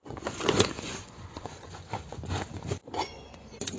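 Handling noises and scattered light clicks, then a keyring jangling as a key is pushed into a door lock near the end.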